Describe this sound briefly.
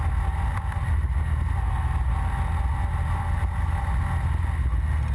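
Honda Rancher ATV's single-cylinder four-stroke engine running at riding speed, with heavy wind rumble on the microphone.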